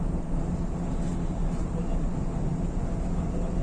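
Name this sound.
bus engine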